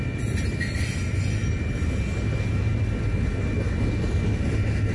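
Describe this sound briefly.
Double-stack intermodal freight cars rolling past on the rail, a steady loud noise of wheels on track with a constant high-pitched wheel squeal running over it.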